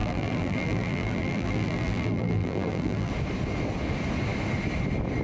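Shinkansen bullet train passing at high speed: a steady rushing roar with a high whine held through most of it, which stops near the end.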